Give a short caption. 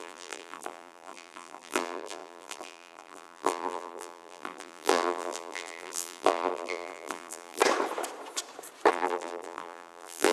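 Tennis rally: racquets striking the ball.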